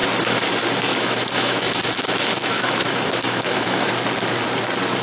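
Homemade impression mat being peeled off the top of a slab of cold-process soap, giving faint scattered crackles and clicks as it comes away, most of them in the middle of the peel.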